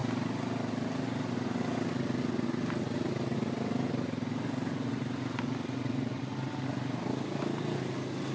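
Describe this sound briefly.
Honda Rancher ATV's single-cylinder four-stroke engine running under way at a fairly steady pace.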